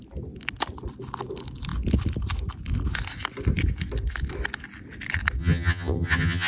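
Foil wrapper of a Kinder Surprise chocolate egg crinkling and tearing as it is peeled off by hand, with many quick crackles. A low rumble of wind on the microphone runs underneath.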